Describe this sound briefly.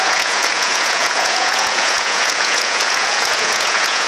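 Large theatre audience applauding: dense, steady clapping that keeps up without a break.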